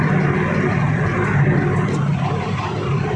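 Steady background hum and noise with no speech, holding level throughout.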